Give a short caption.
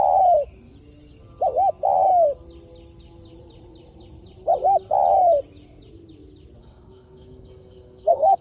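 Spotted dove cooing.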